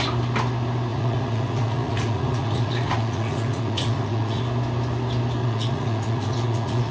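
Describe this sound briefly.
Small splashes and clicks of plastic bath toys handled in bathwater, over a steady low electric hum.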